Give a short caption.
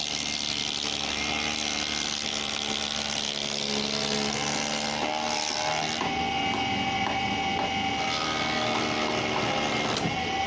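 Wood spindle moulder running steadily with a constant whine, its cutter head shaping the edge of a wooden plank fed past it by hand; the cutting noise comes and goes as the plank is worked along the cutter.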